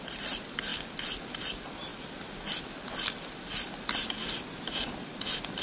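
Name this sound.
wire brush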